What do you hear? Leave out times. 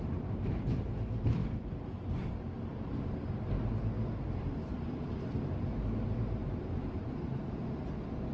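Interior noise of a Scania city bus on the move: steady engine and road rumble that swells and eases, with a few short rattles from the cabin.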